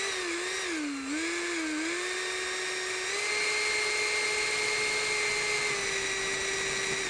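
Electric ducted fan of a 70 mm RC F-18 jet whining at high throttle over a rushing hiss. The pitch wavers in the first two seconds, steps up a little about three seconds in, drops a step about seven seconds in and starts to fall right at the end as the throttle comes back.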